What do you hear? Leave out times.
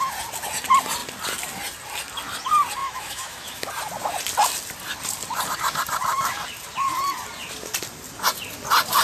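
Short, high-pitched animal calls.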